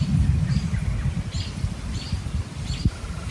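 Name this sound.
bird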